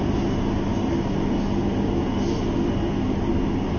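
Steady mechanical hum of running ventilation machinery, such as a kitchen air-conditioning or extractor unit, with a low steady tone.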